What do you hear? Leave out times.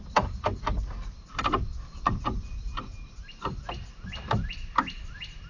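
Birds chirping on and off, over irregular knocks, clunks and low thumps from work on the wooden wall framing.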